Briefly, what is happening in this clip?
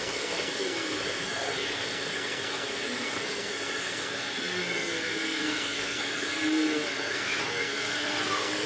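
Black+Decker electric hand mixer running steadily, its beaters whirring through cream cheese batter for a cheesecake filling.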